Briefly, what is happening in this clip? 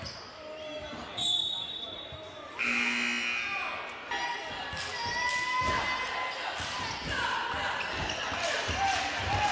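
Basketball game in a large, echoing gym: a ball dribbled on the hardwood court amid players' and spectators' shouts and chatter.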